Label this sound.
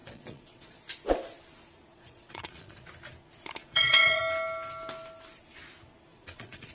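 bell chime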